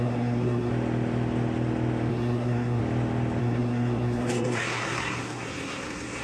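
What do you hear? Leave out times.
Woodmaxx MX-8800 PTO wood chipper with feeder, driven by a John Deere 2032R's 32 hp diesel, shredding leafy branches.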